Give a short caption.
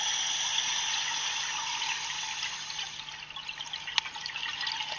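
Scuba diver's regulator breathing heard underwater.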